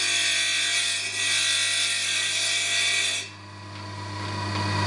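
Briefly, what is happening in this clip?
Electric wet tile saw starting up and running with a steady motor hum.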